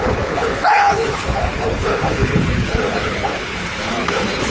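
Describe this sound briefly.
A steady murmur of voices.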